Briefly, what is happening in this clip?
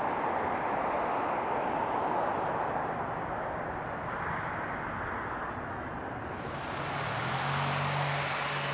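Gulfstream G650's twin Rolls-Royce BR725 turbofans.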